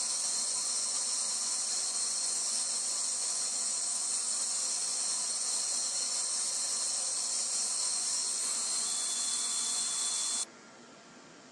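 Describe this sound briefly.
GCC Spirit GX CO2 laser engraver running while it engraves wood: a loud, steady hiss with a high whine.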